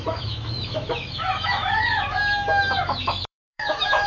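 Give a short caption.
A brood of chicks peeping constantly, many high, short peeps overlapping.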